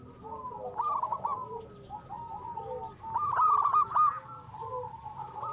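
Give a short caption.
Zebra dove (perkutut) cooing in lively, repeated staccato phrases.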